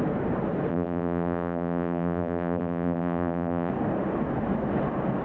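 Steady, even drone of military aircraft flying past in formation: twin-engine propeller planes and a group of Sea King helicopters, heard at a distance as one blended roar.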